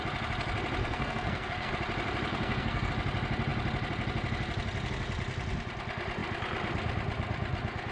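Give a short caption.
Honda GX340 single-cylinder engine in a utility golf cart running steadily.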